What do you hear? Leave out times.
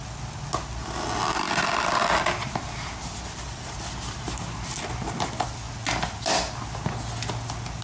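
Thin plastic shrink-wrap on a phone box being slit with a small card knife.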